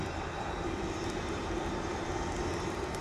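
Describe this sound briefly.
Handheld electric blower running steadily, forcing air into the charcoal and wet firewood of a barbecue pit to get the fire going: a rushing blast of air with a steady motor hum.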